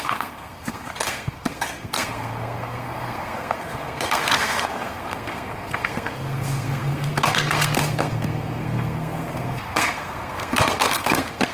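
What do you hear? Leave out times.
Aggressive inline skates rolling on concrete with a low rumble, broken by clusters of sharp clacks as the skates hit the concrete ledge and the ground during hard spin soul grind attempts.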